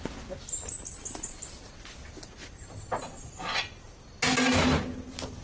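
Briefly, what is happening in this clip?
Heavy slabs of raw rubber landing in the steel bed of a truck as they are heaved aboard. Each lands with a sudden loud thud and a brief low ring.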